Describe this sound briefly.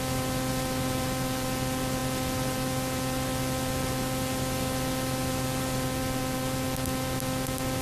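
Steady electrical hum with tape hiss from an old recording.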